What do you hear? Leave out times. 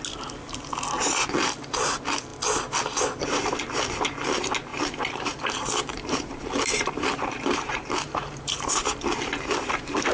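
A person chewing a mouthful of vegetables: a steady run of small, irregular crunching and mouth clicks.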